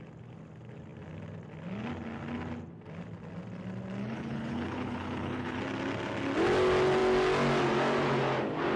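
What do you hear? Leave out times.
Wind rumbling on the microphone.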